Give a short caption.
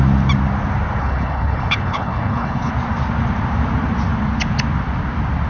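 Squeaky plush toy chicken squeaking in short, high-pitched squeaks as a Great Pyrenees puppy chews and tugs it: a few early on.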